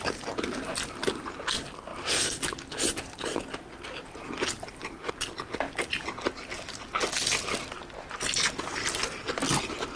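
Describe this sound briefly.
Close-miked chewing, biting and wet mouth clicks of people eating biryani rice and fried chicken and fish with their hands.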